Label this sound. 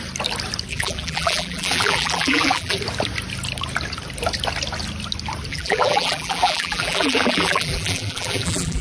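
water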